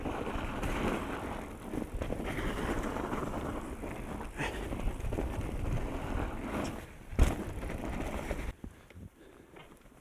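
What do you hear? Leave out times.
Mountain bike riding down a snowy trail: a steady rough noise of tyres running over snow.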